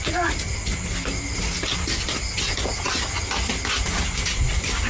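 Footsteps of several people walking on hard ground, irregular light clicks and scuffs, over a steady background of crickets chirping.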